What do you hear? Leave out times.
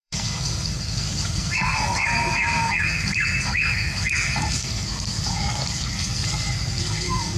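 A bird calls a run of about seven quick falling notes, over a steady high insect drone in forest.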